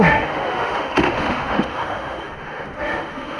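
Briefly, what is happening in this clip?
Kayak paddle strokes splashing through choppy sea water, mixed with wind on the microphone.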